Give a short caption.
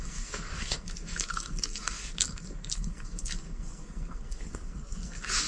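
Food being bitten and chewed, with irregular small crunches and clicks.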